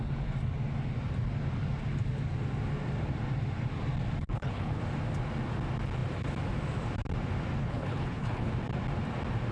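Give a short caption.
Steady road noise of a car at highway speed heard inside the cabin through a dashcam microphone: a continuous low drone of tyres and engine.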